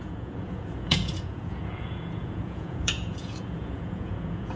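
Steel spoon clinking against the cookware as spoonfuls of ghee are put into a non-stick kadhai: two sharp clinks, about a second in and about three seconds in, over a low steady hum.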